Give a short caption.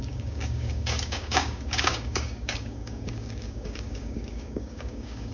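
Spatula scraping and tapping against a stainless steel mixing bowl as thick cake batter is scraped out into a parchment-lined pan: scattered sharp knocks and soft scrapes over a low steady hum.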